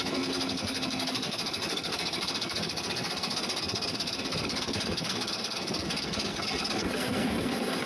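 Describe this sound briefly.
A 1911 Stanley Steamer under way: its two-cylinder steam engine runs in a fast, even patter of beats with steam hiss and road noise.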